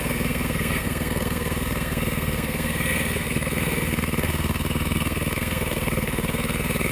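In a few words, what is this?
motorcycle engine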